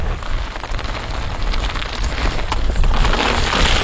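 Mountain bike tyres rolling over loose gravel and stones, a crunching crackle with a few sharp clicks, growing louder over the last second as the bike comes close.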